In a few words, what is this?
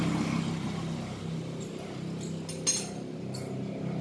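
vehicle engine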